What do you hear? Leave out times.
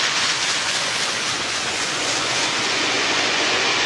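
Beyer-Garratt AD60 steam locomotive 6029 working hard as it approaches with a train.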